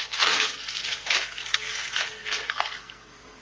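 Clear plastic bag crinkling and rustling in irregular bursts as an LED magnifier head is handled and pulled out of it, dying away about two and a half seconds in.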